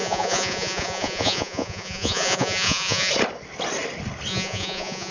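R/C monster truck driving hard on dirt: its motor whine rises and falls with the throttle, and the tires scrabble and throw dirt, with a few short knocks.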